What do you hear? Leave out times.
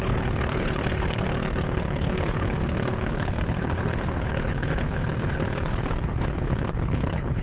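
Go-kart engine running hard through a lap, its pitch rising and falling with the throttle through the corners.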